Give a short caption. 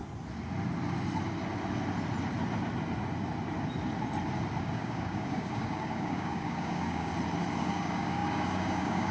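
The diesel engine of a heavy earthmoving machine running steadily under work.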